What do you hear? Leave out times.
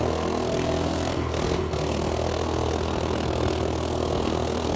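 Small 7 hp long-tail mud motor engine, stage 1 modified, running hard and steadily.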